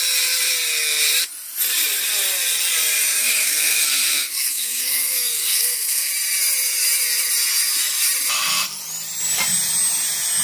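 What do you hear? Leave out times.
Angle grinder cutting into the steel core of a used diamond granite-cutting saw blade, in several short takes.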